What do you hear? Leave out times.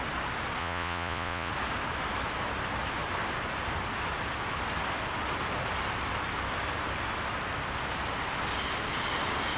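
Steady rain falling on a barn roof, an even hiss.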